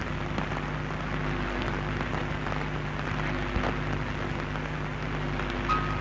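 Radio transmission static: a steady crackling hiss over a low electrical hum, with a short high beep near the end.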